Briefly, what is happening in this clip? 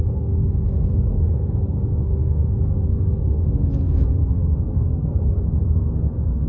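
Car engine and road rumble heard from inside the cabin while driving.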